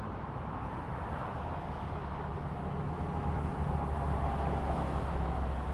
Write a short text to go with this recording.
Montreal international Airport (YUL). This is a spot where people meet to watch the jets arrivals (plane spotting). The planes passes about 40-50 meters above our heads and land just the other side of the highway. Many people take pictures, some are filming, I was alone recording the sound ... :) Zoom H2n, 4 channels mode no editing.